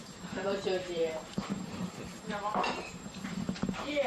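Indistinct voices of people talking at a dinner table, with a few sharp clinks of spoons against ceramic bowls.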